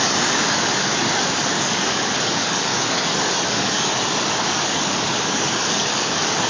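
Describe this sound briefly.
Great Falls of the Potomac rapids running moderately high after heavy rains upstream: a steady, unbroken rush of whitewater.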